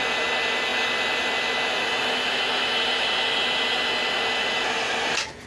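Battery-powered heat gun blowing steadily, a fan hiss with a faint steady whine, heating the plastic battery case. About five seconds in it stops abruptly with a click.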